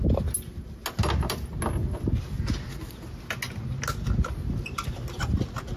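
Metal hand tools clicking and clinking irregularly: a spark plug socket on a long extension is worked in and out of the engine's spark plug wells, with a few dull knocks near the start.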